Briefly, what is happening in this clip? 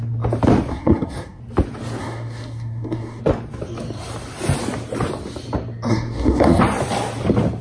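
A large cardboard shipping box being handled and opened: knocks, scrapes and rustling of the cardboard.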